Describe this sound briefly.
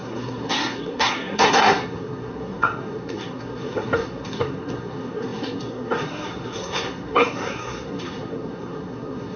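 Pots, pans and utensils being handled off to one side: scattered short clanks and knocks.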